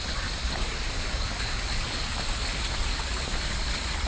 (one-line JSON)
{"title": "Tianmu, Shilin District - Cicadas and Frogs", "date": "2012-06-23 08:37:00", "description": "walking in the Hiking trails, Cicadas, Frogs, Sony PCM D50 + Soundman OKM II", "latitude": "25.13", "longitude": "121.54", "altitude": "180", "timezone": "Asia/Taipei"}